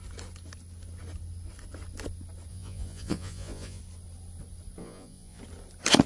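Small taps, scrapes and clicks from a cardboard box being handled and its tape picked at with fingers, with one louder knock about six seconds in.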